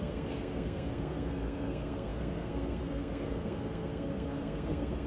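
Steady whirring hum of restaurant kitchen machinery, with a few faint held tones running through it and one light click about half a second in.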